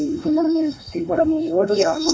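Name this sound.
bird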